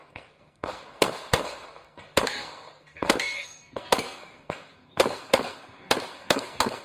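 Pistol shots fired rapidly at a practical-shooting stage: about a dozen sharp reports, many in quick pairs about a third of a second apart, each with a short echo.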